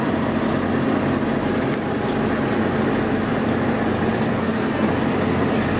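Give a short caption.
Semi truck's diesel engine idling steadily, a loud, even low throb close by.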